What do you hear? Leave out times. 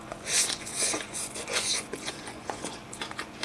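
Close-miked chewing and crunching of crisp raw food, with sharp bites and wet mouth sounds at irregular intervals over a faint steady hum.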